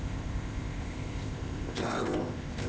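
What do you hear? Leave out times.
A steady low engine rumble.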